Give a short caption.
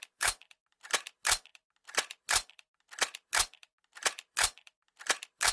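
Rifle being cocked: a short run of sharp metallic clicks from the action being worked, repeated over and over at an even pace with only brief gaps between.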